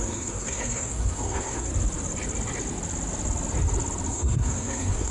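Steady high-pitched insect chirring, with a fainter steady whine joining about a second in. Soft low thumps and rustles underneath, with one short thump near the end.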